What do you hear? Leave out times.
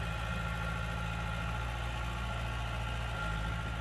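Heavy diesel engine of earthmoving machinery running steadily near idle, with a few brief small rises in revs.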